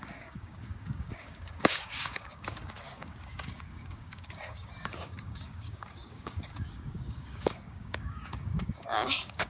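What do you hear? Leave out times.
Footsteps and handling noise from a hand-held phone carried by someone moving across a dirt and grass field.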